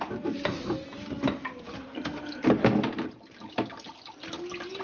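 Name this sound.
draining water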